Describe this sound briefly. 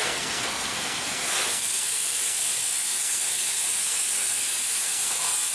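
Steady machinery noise of a factory conveyor line, with a continuous high hiss.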